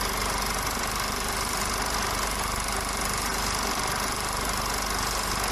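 Film projector running: a steady whir and hiss with a fast, even mechanical rattle.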